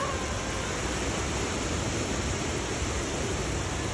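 Floodwater rushing and spraying against a passenger train car as it ploughs through flooded track, heard from inside the car as a steady, unbroken roar of water.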